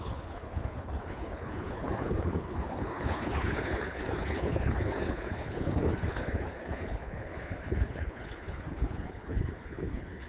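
Gusty wind buffeting the microphone: an uneven, low rushing noise that swells and dips in gusts.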